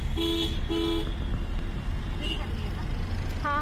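Two short toots of a vehicle horn, a little over half a second apart, over the steady low road rumble inside a moving car.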